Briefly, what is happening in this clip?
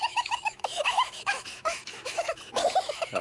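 Metal spoon and fork clicking and scraping against a plate while rice is eaten. Over them, a voice makes runs of quick, short, rising-and-falling notes.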